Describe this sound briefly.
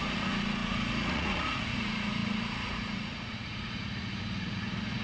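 ATV engine running at a steady trail-riding pace, its pitch holding fairly even with only small rises and dips.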